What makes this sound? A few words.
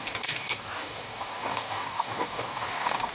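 sewing machine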